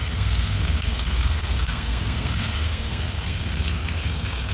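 Onion and spice mixture sizzling in a frying pan, with scattered small crackles and pops, over a low steady hum.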